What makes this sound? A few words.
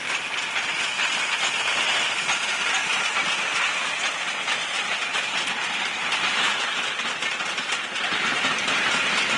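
steam train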